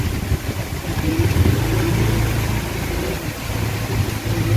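Low steady rumble of an engine running nearby, weakening through the middle and swelling again near the end.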